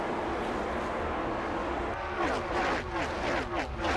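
A pack of NASCAR stock cars' V8 engines at full throttle as the field streams past at race speed, a dense, steady engine noise. From about one and a half seconds in, a man's voice comes in over it.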